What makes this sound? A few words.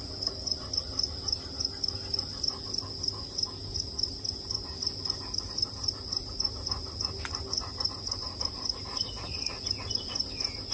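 insect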